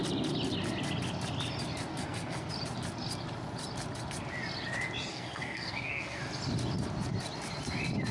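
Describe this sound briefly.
Outdoor ambience with birds chirping over a steady background hum.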